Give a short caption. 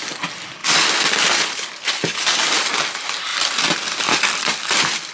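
A cardboard shipping box being opened and its contents unwrapped by hand: plastic and paper packaging crinkling and rustling in irregular bursts, with small knocks and clicks from handling.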